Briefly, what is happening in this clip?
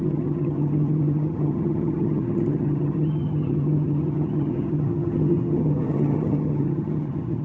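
A 2009 Dodge Charger SXT's 3.5-litre V6 idling steadily through a Flowmaster 44 Delta Flow muffler, in a single-in, dual-out exhaust with the resonator deleted.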